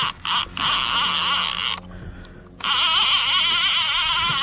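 Spinning fishing reel being cranked to bring in a hooked fish, the reel and line giving a wavering whine that pulses with each turn of the handle. It breaks off for about a second near the middle, then starts again.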